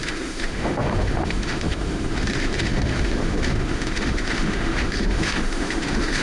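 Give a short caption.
Land yacht running fast over hard beach sand: wind rushing past and the wheels rumbling with a steady hum, and scattered clicks and rattles from the frame.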